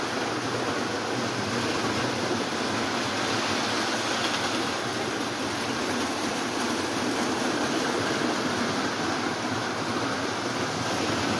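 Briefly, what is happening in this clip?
Four Lionel O27 toy trains running at once, electric motors and wheels on the track making a steady noise.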